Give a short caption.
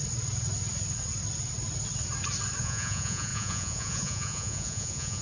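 Outdoor ambience: a steady high-pitched whine over a low rumble.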